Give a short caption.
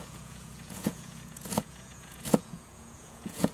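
A cleaver chopping red chilies on a wooden chopping board.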